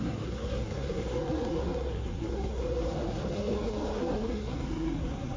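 Aprilia Tuono V4 Factory's V4 engine running under acceleration on the road, its note climbing steadily and dipping briefly twice, about two and four and a half seconds in, over wind rush.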